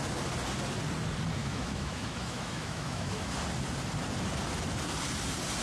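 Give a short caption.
4x4 SUVs ploughing through a shallow stream, a steady rush of splashing and churning water, with a low steady hum beneath it.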